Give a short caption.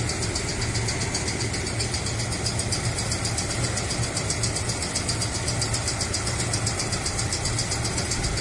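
Oil-transfer pump's motor running steadily, with a fast, even pulse, as transformer oil is drawn from drums through a hose into the tank.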